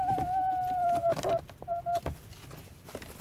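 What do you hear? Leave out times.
A chicken gives a long, drawn-out call held at one steady pitch.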